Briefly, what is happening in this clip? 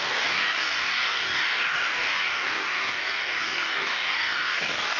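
O-gauge model train running along its track, heard from on board.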